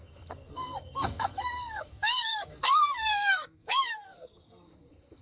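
Labrador puppy whining and yelping in a run of about seven high cries, each rising then falling in pitch, from about half a second in until about four seconds in. It is being held back from its food bowl and is crying to get at the food.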